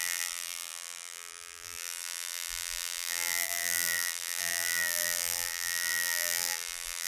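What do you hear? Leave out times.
Power saw cutting through steel clips on a car chassis, running steadily under load.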